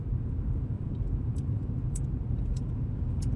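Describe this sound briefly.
Inside a moving car, a steady low rumble of engine and tyre noise on the road.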